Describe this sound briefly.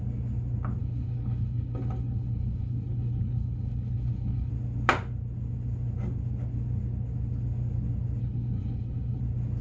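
Small clicks and knocks as plastic jerry-can holders are pressed onto a snowmobile tunnel and marked around with a pencil, over a steady low hum.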